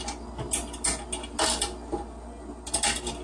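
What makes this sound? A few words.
cockatoo beak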